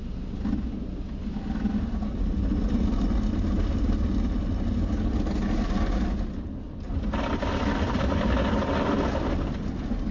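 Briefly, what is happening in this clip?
Soft-touch automatic car wash heard from inside the car: water spraying and running over the windshield over a steady low rumble of the wash machinery.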